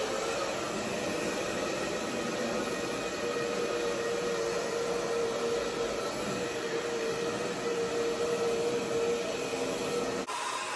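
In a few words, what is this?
hair dryer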